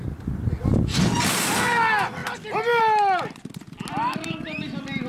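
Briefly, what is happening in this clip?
Men shouting and yelling in high, drawn-out calls as two racehorses break from the starting gate and gallop off.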